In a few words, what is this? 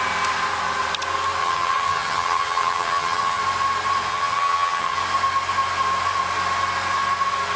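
motorcycle engine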